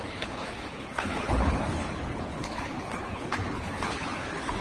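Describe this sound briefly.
Ice hockey play in a rink: a steady rumble of skates and arena noise, with scattered sharp clicks of sticks and puck.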